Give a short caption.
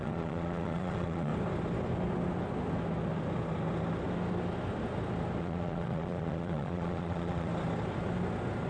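Diesel engine of a semi-trailer prime mover running steadily at low revs, a constant drone while it pulls a transportable building on a low-loader trailer.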